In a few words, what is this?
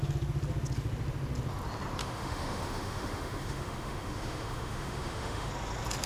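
motorcycle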